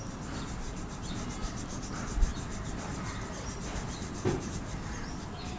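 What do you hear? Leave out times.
Oil pastel rubbed back and forth on paper, a dry scratchy scraping in many short repeated strokes as an area is filled in with colour.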